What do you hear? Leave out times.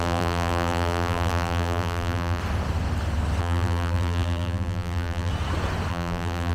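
Steady outdoor background noise: a strong, constant low rumble under an even hiss, with no single event standing out.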